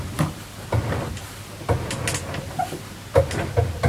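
A homemade table saw's tilting mechanism knocking and clicking irregularly as the blade is tilted back upright by hand.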